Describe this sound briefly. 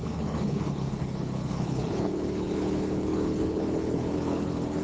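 Small petrol engine of a Chinese mini Jeep running while it is driven.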